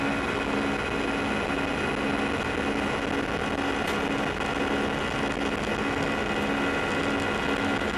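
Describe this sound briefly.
Inside the cabin of an Airbus A319 rolling on the ground: a steady jet engine drone with several held tones, unchanging in pitch and loudness.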